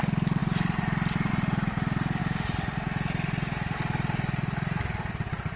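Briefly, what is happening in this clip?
Motorcycle petrol engine running a homemade field machine at a steady, fast beat.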